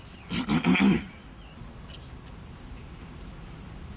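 A single loud, harsh, roar-like cry lasting under a second, starting about half a second in, over a low steady background hum.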